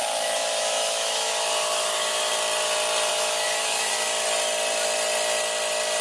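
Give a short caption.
Air compressor running steadily as it fills its tank, a loud, even motor drone with a steady whine.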